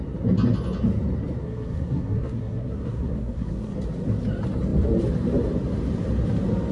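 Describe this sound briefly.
Running noise of a JR West 289 series electric train heard from inside the carriage, a steady low rumble as it pulls into a station alongside the platform.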